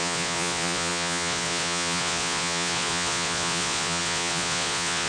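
Waterfall and stream water rushing, a steady even hiss.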